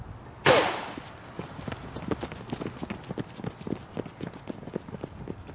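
A starter pistol fires a single sharp shot with a short ringing tail. It is followed by the quick, fairly even footfalls of several people sprinting away on a paved path.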